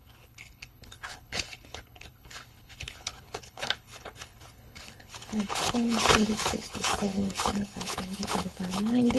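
Paper banknotes being handled and counted by hand: a run of small, crisp crinkles and flicks as the bills are picked up and fanned, with a voice joining about five and a half seconds in.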